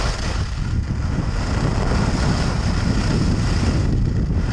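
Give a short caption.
Wind rushing and buffeting over an action camera's microphone during a fast ski run.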